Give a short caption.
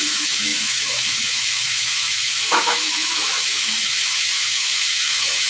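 Papaya chunks and onion sizzling in oil in a nonstick pan, a steady hiss, while a wooden spatula stirs them with scattered scrapes and clicks against the pan.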